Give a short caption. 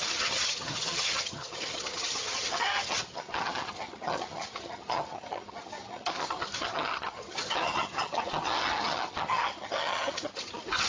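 Chickens clucking, with many short clicks and rustles among the calls.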